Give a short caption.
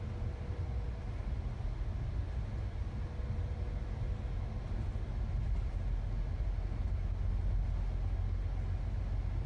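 Steady low rumble of a bus's engine and tyres on the road, heard from inside the moving double-decker bus.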